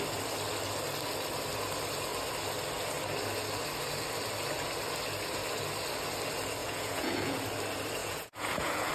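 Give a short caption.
Masala-coated fish pieces frying in a steel kadhai: a sizzle with irregular scrapes and clinks of a metal spatula against the pan as they are turned.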